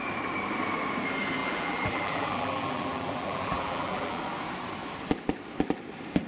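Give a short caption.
Aerial fireworks display: shells bursting with bangs over a steady rumble.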